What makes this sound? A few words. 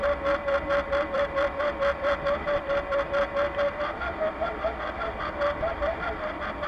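model boat motor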